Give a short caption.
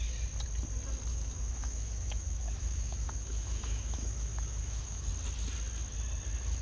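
Insects' steady high-pitched drone over a low, even rumble.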